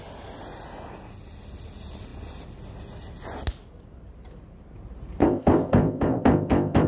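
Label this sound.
tapping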